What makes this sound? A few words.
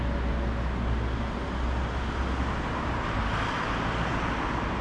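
traffic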